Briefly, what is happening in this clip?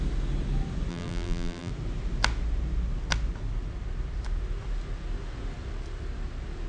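A steady low background rumble, with a few sharp knife taps on a plastic cutting board as shallots are cut by hand.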